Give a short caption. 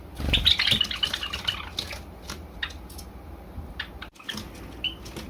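Pet Java sparrows chirping in a few short bursts of quick, high chirps, with faint room noise between.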